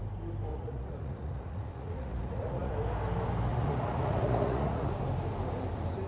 Impasse Guidotti, Nice, France - morning traffic & birds
The morning traffic and birds. The speech and thuds you can hear come from men setting up the vegetable stall across the road.